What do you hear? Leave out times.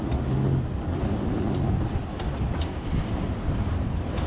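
Wind buffeting a trailer-mounted microphone over a Toyota Hilux's engine as it tows a camper trailer through soft beach sand.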